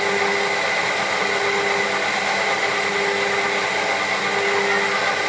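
Stand mixer motor running steadily at its low speed, a dough hook turning through flour and liquid as a bread dough first comes together. A constant hum with a steady whine.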